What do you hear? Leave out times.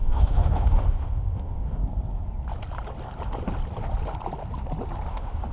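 Wind buffeting the microphone over water lapping at the bank, with irregular splashes as a hooked trout thrashes at the surface while it is played and netted.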